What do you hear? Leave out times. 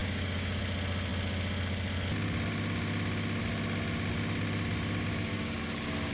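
Datsun 280Z's freshly rebuilt L28 straight-six running steadily at a raised idle during break-in, with an even, unchanging drone.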